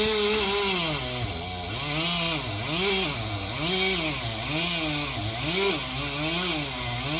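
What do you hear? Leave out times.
Chainsaw running and cutting, its engine pitch dipping and climbing back again and again as the chain takes load in the oak wood.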